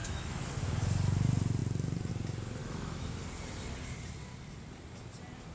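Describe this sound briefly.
Street traffic of motorbikes and cars passing close by, the engine and tyre sound swelling and fading with each pass. Three passes stand out as louder.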